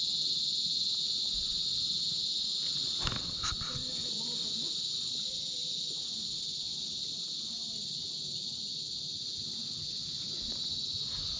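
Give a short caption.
Chorus of insects buzzing, a steady high-pitched sound that does not let up.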